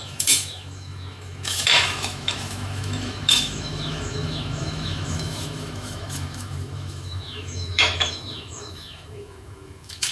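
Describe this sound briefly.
Clinks and knocks of small dishes and utensils against a glazed clay tagine as seasonings and grated onion are added to raw meat.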